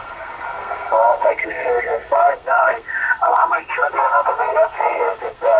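A distant amateur radio station's voice received on 20-metre single-sideband and heard from the transceiver's speaker: thin, narrow-band speech over a faint hiss of band noise, starting about a second in.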